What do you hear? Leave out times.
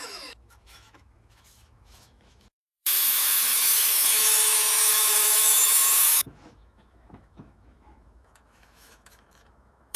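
Einhell TE-CC 250 UF jobsite table saw cutting softwood boards: several separate cuts, each a loud, hissing blade-through-wood sound that starts and stops abruptly, its motor tone dipping as the wood loads the blade. One run ends with a falling whine as the blade slows.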